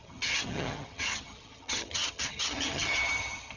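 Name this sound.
marker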